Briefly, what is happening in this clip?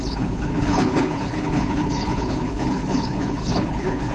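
Steady mechanical drone of a running engine or machine.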